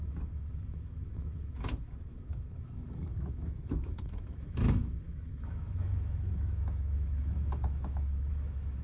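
Boat's outboard motor idling with a steady low hum while the boat moves slowly out of its slip. A sharp knock comes about one and a half seconds in and a louder thump about four and a half seconds in, with a few light ticks later.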